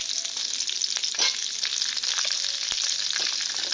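Sliced onion sizzling and frying in hot oil in a steel pot, being sautéed with dried red chillies and garlic. A perforated steel skimmer stirs it, giving a few sharp clicks and scrapes against the pot.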